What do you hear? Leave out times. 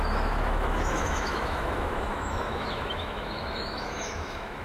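Street ambience: birds chirping in short, scattered calls over a steady low traffic rumble.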